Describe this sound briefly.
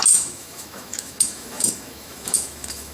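Silver Barber half dollars clinking as they are set down on a paper towel and stacked on one another: about five separate sharp metallic clinks with a short high ring.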